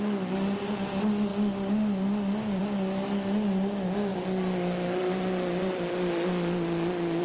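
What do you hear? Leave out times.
Dodge Ram's Cummins 5.9 inline-six diesel running flat out under load while pulling a sled.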